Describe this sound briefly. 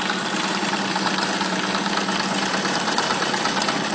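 Wilesco D9 model steam engine running, with its belt-driven M56 workshop models attached: a fast, even mechanical clatter.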